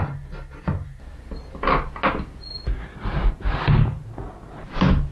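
Handling knocks as a wooden board and the metal stop block are set on a plywood table-saw sled and its aluminium fence: about half a dozen light, irregular knocks and clacks of wood and metal.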